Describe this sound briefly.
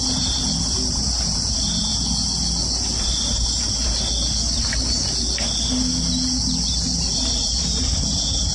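Insect chorus: a steady, high-pitched chirring.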